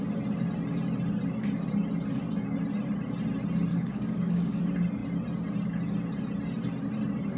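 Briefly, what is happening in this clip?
Steady low rumbling hum of background noise inside a drainpipe, with a few faint scattered ticks; no air-horn blast stands out.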